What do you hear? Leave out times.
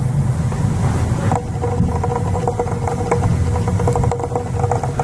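Natural gas boiler running.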